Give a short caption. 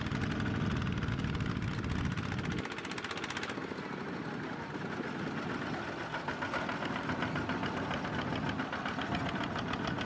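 Single-cylinder diesel engines of Kubota two-wheel walking tractors chugging with a fast, even beat as they pull trailers loaded with rice sacks.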